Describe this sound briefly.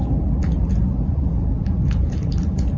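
Japanese Spitz licking a person's hand: small wet tongue and mouth clicks, scattered and irregular.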